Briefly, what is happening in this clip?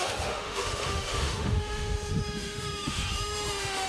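SAB Goblin radio-controlled helicopter flying 3D aerobatics: its rotors whine and swish, the pitch bending up and down and the loudness surging as the blades load and unload through each manoeuvre.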